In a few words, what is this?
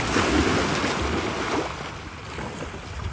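skimboard splash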